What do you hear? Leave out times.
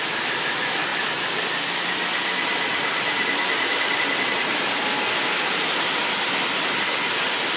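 Steady, even hiss of outdoor forest ambience.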